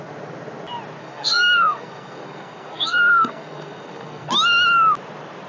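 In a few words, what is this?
kitten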